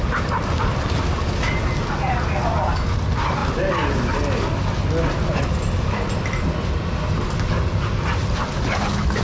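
Dogs barking and yipping in play, a few scattered short barks over steady background noise.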